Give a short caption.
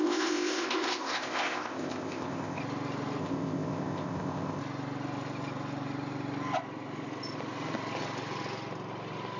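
Small Ford tractor's engine running steadily while the tractor is driven.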